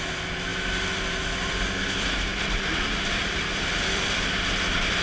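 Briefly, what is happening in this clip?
Snowmobile engine running steadily under way, with an even rush of noise beneath it.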